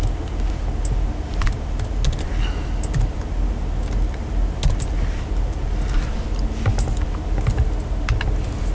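Computer keyboard typing: irregular, scattered keystrokes over a steady low hum.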